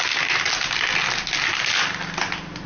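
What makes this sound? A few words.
plastic packaging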